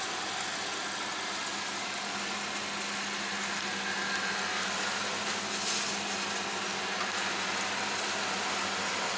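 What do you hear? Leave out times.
2021 Yanmar AE447 combine harvester's diesel engine and threshing gear running steadily under load while cutting grain, a low hum under a dense hiss.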